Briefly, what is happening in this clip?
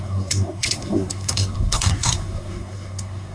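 Typing on a computer keyboard: irregular keystrokes.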